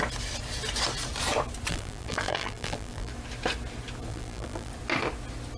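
Cardstock and patterned paper handled on a cutting mat: a string of short, separate paper rustles and light taps, with a sharper one a little past four and a half seconds in.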